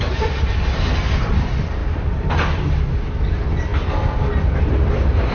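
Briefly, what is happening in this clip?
A North Carolina diesel passenger train rolling past close by, its locomotive and coaches rumbling and clattering over the rails.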